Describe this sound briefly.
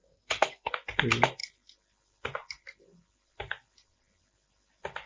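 Typing on a computer keyboard: irregular bursts of key clicks with short pauses between words.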